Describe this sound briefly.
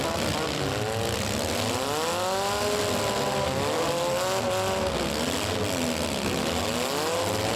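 Several compact cars' engines revving up and down at once, overlapping in a continuous loud racket of rising and falling pitches, in a demolition derby heat.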